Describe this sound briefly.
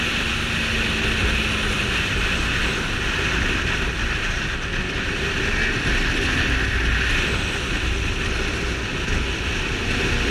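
Ducati Multistrada 620's air-cooled L-twin engine running under steady wind rush on the camera microphone, its pitch rising and falling with the throttle.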